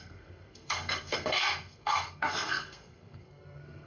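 A metal spatula scraping and clinking against a frying pan and a glass bowl as sautéed vegetables are pushed out, in a few quick strokes about one to three seconds in.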